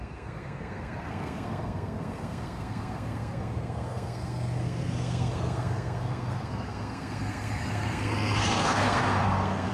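Road traffic: a vehicle going by on the road, growing louder to pass closest about nine seconds in and then fading, with a low engine hum under the tyre noise.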